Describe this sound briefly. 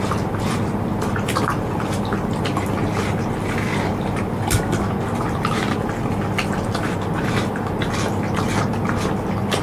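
Two Welsh corgis biting and chewing watermelon slices off plates: many short, irregular wet crunches of flesh and rind.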